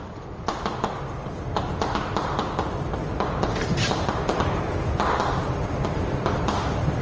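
Chalk writing on a blackboard: a run of sharp taps as the chalk strikes the board, with scratchy strokes between them as the letters are drawn.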